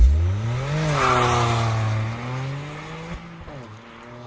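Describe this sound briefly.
Toyota GR Corolla's turbocharged 1.6-litre three-cylinder engine pulling away hard.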